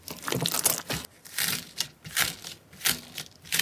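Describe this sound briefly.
Hands pressing, squeezing and kneading slime: a dense run of small crackles, pops and squelches.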